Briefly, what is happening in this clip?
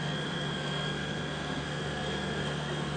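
BushCaddy R-80 ultralight floatplane's Rotax 912 flat-four engine and propeller droning steadily in flight, heard from inside the cockpit, with a thin high whine over the low drone.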